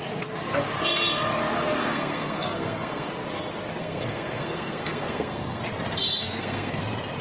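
Steady street noise with traffic, and short high metallic clinks about a second in and again about six seconds in.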